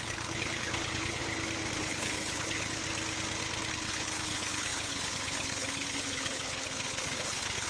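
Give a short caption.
Farm tractor's diesel engine running steadily with a fast, even chug, heard from on board the moving tractor.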